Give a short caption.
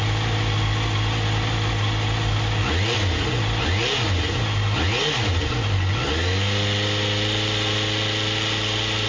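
2015 Honda CBR650F's inline-four engine through its stock exhaust, idling steadily.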